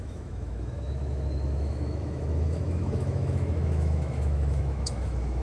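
City bus engine and drivetrain rumbling, heard from inside the passenger cabin while the bus drives, growing louder over the first few seconds, with a faint rising whine and one short tick near the end.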